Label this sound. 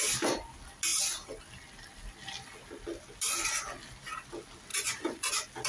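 spatula stirring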